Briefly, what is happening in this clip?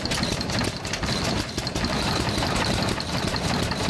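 Vintage stationary engines with heavy flywheels running, a steady chatter of sharp exhaust beats.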